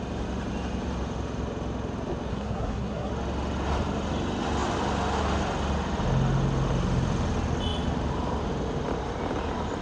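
Road traffic heard from inside a moving vehicle: a steady engine hum and road noise, growing a little louder about halfway through.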